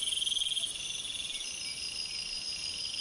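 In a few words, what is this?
crickets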